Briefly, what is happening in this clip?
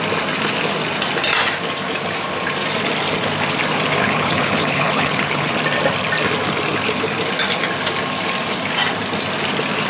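Veal liver frying in hot fat in a pan: a steady, loud sizzle with a few sharp pops.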